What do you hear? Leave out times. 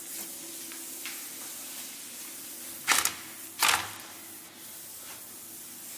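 Cloth wiping hard countertops, with soft rubbing and small handling clicks over a steady faint hum.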